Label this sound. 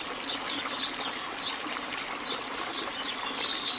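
pouring water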